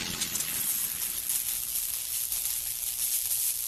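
Steady rushing noise with a pulsing low rumble and strong hiss.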